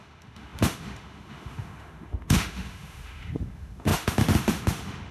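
Fireworks exploding: a sharp bang about a second in, another about two and a half seconds in, then a rapid cluster of bangs around four to five seconds in, with a low rumble between them.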